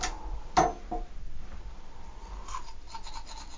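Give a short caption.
Toothbrush scrubbing over teeth and a rubber ball gag in short, scratchy strokes, with a few sharp clicks of the brush against the ball.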